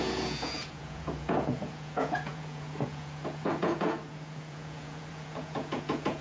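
Workshop handling sounds of woodworking: a short burst of power-tool noise that cuts off about half a second in, then scattered knocks and clicks of wooden pieces and tools being set down and handled, with a quick run of light taps near the end.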